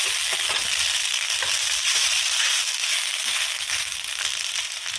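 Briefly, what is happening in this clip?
Fried rice sizzling and crackling steadily in a hot wok.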